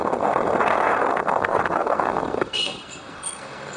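Road noise of a moving car, with air rushing past an open window, that drops away suddenly about two-thirds of the way through; quieter street traffic follows, with a brief high-pitched tone.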